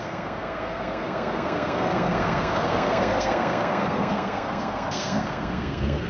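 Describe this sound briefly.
Scania P280 fire engine driving past.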